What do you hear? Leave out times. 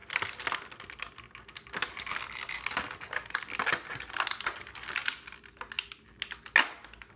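Thin clear plastic packaging tray being handled and pried apart, crackling and clicking in irregular bursts.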